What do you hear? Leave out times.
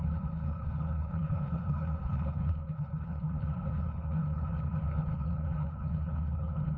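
Steady rumble and droning hum of road vibration and wind picked up by a camera mounted under a road bike's handlebars while riding along asphalt.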